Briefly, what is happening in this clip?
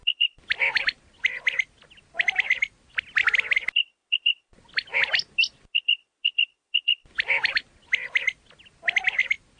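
Common quail calling: short, clear, whistled notes repeated in quick runs, mixed with harsher, buzzier calls.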